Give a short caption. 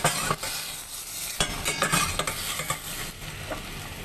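Beef pieces sizzling as they fry in dark soy sauce in a stainless steel pot, with a metal ladle scraping and clinking against the pot as they are stirred. The ladle knocks come at intervals.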